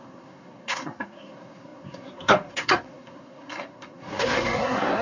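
Sharp clicks and knocks, about six of them, over the steady electrical hum of a London Underground Jubilee line train cab. About four seconds in, a louder steady rushing noise with a hum takes over.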